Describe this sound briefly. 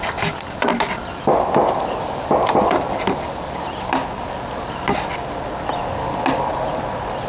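Paws and claws of a cat and a St. Bernard puppy tapping and scuffling as they play.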